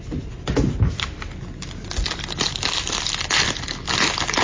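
The shiny wrapper of a Bowman baseball card pack crinkling and tearing as it is opened by hand, a dense crackle in the second half. Near the start, a few light clicks and rustles of a card going into a plastic toploader.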